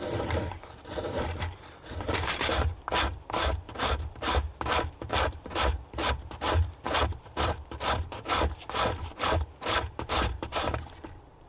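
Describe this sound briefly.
Knife blade shaving thin curls off a wooden stick to make tinder shavings.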